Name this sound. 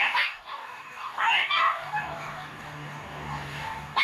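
puppy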